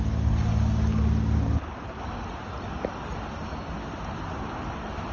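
A low, steady engine hum that cuts off abruptly about two seconds in, leaving wind noise on the microphone and a steady rushing sound, with a single click about three seconds in.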